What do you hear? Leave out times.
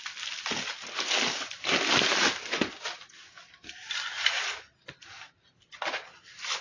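Plastic parcel wrap and packing tape being torn and crinkled off by hand, in irregular bursts with a few sharp clicks.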